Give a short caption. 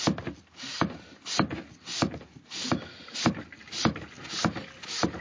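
Hand-pump vacuum fluid extractor being pumped.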